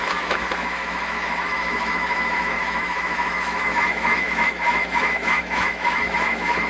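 Thermomix TM31 motor running steadily at speed 4 with the butterfly whisk, a steady whine as it whirls the vinegar and mustard dressing. A few light clicks come in the second half.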